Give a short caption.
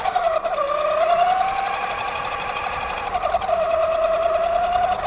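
Axial Yeti XL RC truck's electric motor and gear train whining as it drives.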